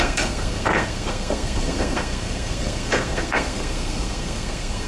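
A handful of scattered clicks and knocks as cables are unplugged from the back panel of a Pioneer DDJ-S1 DJ controller, the loudest a sharp knock near the end.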